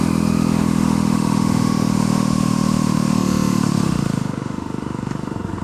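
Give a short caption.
Motorcycle engine of a bentor (motorcycle rickshaw) running under way.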